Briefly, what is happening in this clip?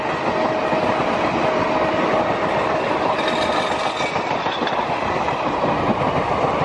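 Blue Indian Railways passenger coaches of an express train rolling past at speed, their wheels clattering on the track in a loud, steady rush of noise.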